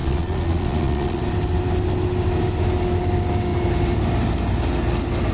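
John Deere sugarcane harvester running as it cuts and feeds standing cane: a loud, steady diesel engine and machinery drone with a steady whine held over it.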